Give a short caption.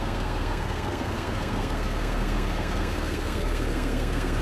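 A heavy diesel truck engine idling steadily, giving an even low rumble.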